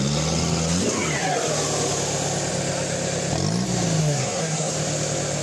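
Mahindra Thar 4x4's engine running at raised revs. It drops briefly, then gives one quick rev up and back down about three and a half seconds in, over a steady hiss.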